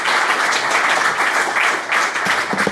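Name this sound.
applause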